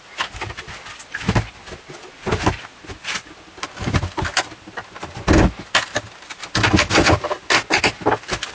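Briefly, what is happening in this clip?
An old wooden coffee-table top being handled and shifted on a workbench: irregular wooden knocks, taps and scrapes, coming in a few busier spells.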